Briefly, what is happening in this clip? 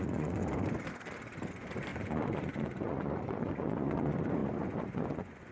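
A vehicle driving along a rough dirt road, heard from on board.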